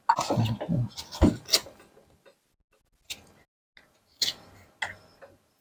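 A few light, scattered metal clicks and taps from a C-clamp being moved and screwed down on a brake caliper to press a piston back into its bore.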